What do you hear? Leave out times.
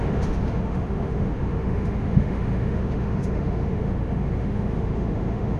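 Semi-truck cruising at highway speed, heard inside the cab: a steady engine drone and road noise.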